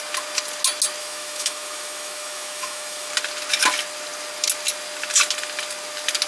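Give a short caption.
Scattered light metal clicks and clinks from the engine hoist's chain and hand tools as the cylinder head is set onto the 5.9 Cummins engine.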